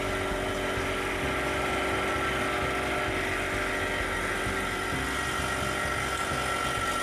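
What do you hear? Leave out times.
Edge vacuum laminating machine running a lamination cycle: a steady mechanical drone with a constant high whine.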